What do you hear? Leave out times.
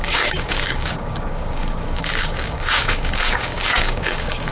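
Foil trading-card packs being torn open and crinkled, with the cards sliding and flicking as they are handled: an irregular run of sharp crackles and snaps, bunching into quick clusters at times.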